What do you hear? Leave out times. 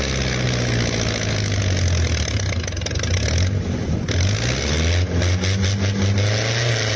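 Tractor engine running and revving, its pitch rising and falling unevenly.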